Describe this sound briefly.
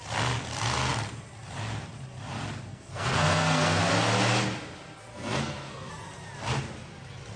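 Monster truck engine revving hard in repeated bursts, its pitch climbing and dropping with each blip of the throttle.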